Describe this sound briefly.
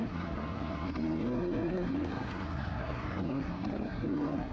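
Husqvarna TE150 two-stroke enduro motorcycle engine revving up and down constantly as the rider works the throttle at low trail speed.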